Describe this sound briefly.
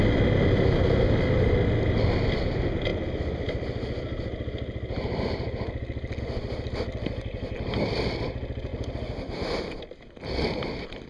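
Honda CRF230L's single-cylinder four-stroke engine running under way.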